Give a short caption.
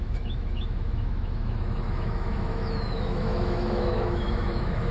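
Steady low rumble inside a car cabin with the engine idling.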